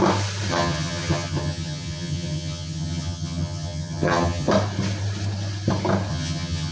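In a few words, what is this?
spatula scraping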